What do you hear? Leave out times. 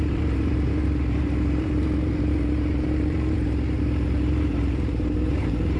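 Quad-bike ATV engine running at a steady speed, holding one even pitch.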